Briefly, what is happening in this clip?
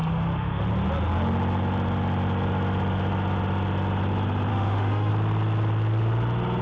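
Tracked armoured vehicle's engine running hard, its speed dropping and picking up again several times.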